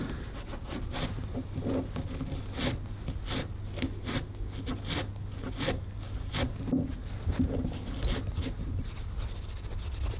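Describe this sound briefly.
A hand abrasive pad scrubbing rust off the steel parts of a Stanley Bedrock hand plane, held against a wooden workbench: irregular rubbing strokes with occasional sharp knocks of metal on wood.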